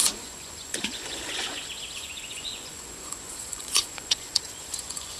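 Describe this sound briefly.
A cast with a spinning rod.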